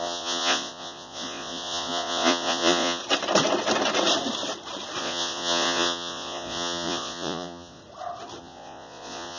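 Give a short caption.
Dry corn husks rustling and crackling in irregular bursts as a pregnant doe rabbit grabs and tugs them with her mouth to line her nest, nest building that signals she is within a few days of giving birth.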